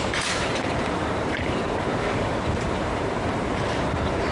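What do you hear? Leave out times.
Hushed outdoor ambience of a large, silent crowd, broken by a few short sharp clicks.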